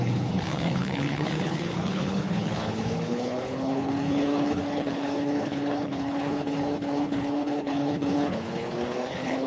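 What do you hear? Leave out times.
Demolition derby car engines revving up and down over one another, several at once.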